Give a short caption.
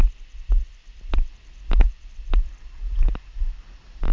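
Footsteps on a rocky, gravelly trail.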